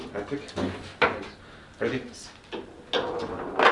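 Foosball table in play: the ball is struck by the plastic figures and the rods knock. There are a few separate sharp clacks, then a louder run of knocks and rattling near the end.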